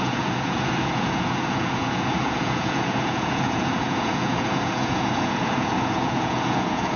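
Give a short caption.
Claas Lexion 650 combine harvester at work cutting and threshing winter barley.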